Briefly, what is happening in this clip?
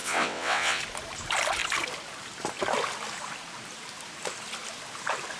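Shallow rocky stream trickling.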